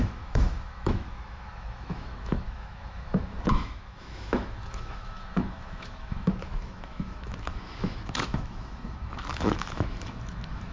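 A plastic squeegee worked over wet paint protection film on a car's rear hatch: a run of irregular taps, knocks and short scrapes, the loudest about three and a half seconds in.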